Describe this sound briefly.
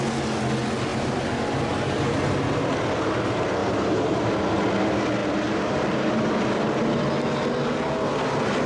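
A pack of factory stock dirt-track race cars running laps together, a steady mix of several engine notes overlapping.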